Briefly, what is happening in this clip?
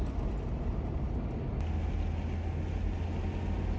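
Steady engine and road noise from inside a moving car.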